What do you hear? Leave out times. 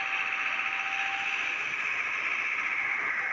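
Steady hiss-like machinery noise with a thin, steady whine running under it, from a concrete batching plant at work.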